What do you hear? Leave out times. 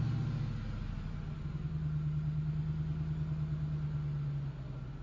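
2013 Lexus GX460's V8 heard right at the tailpipe of its Magnaflow Overlander cat-back exhaust on the stock Y-pipe.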